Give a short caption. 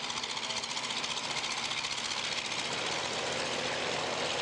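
Vintage biplane's radial piston engine running as it taxis.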